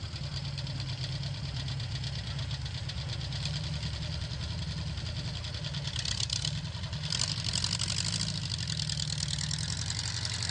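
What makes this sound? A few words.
car engine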